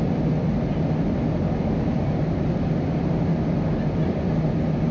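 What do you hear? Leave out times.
Steady cabin noise inside an Airbus jet airliner in its climb after takeoff: the low drone of the jet engines and the rush of airflow, unbroken throughout.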